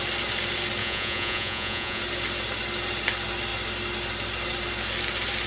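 Oil sizzling steadily in a saucepan around a piece of onion and cubanelle pepper and a spoonful of seasoning paste, with one small click about three seconds in.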